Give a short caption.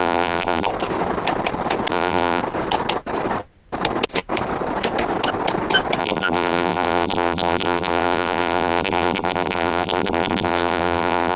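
Irregular light clicks of a stylus tapping on a tablet screen while handwriting, over a steady background hiss.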